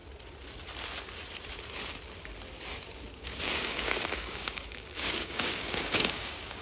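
Dry fallen leaves rustling and crackling as they are stirred, starting about halfway through, with a few sharper crackles.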